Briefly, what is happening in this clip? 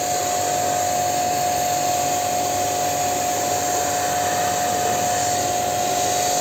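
Pressure washer running steadily with a constant motor whine, its jet hissing as it sprays water onto an air conditioner's outdoor condenser coil to clean it.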